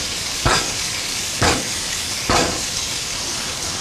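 Garlic cloves being smashed on a wooden cutting board: three sharp knocks, about a second apart, over a faint steady hiss.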